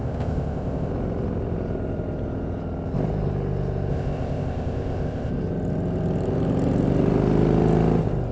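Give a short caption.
Motorcycle engine running at road speed.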